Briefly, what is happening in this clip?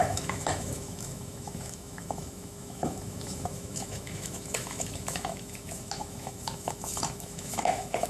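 A dog gnawing an elk antler chew: irregular clicks and scrapes of teeth on the antler.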